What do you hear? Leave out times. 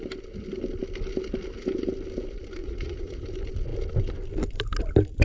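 Muffled underwater water noise: a low rumble and gurgling of water moving over a submerged action camera, with a steady low hum and scattered small clicks.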